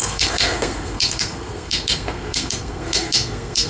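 Push-button tail switch of a steel UV flashlight clicked over and over, cycling through its light modes: a rapid series of sharp clicks, often in quick pairs.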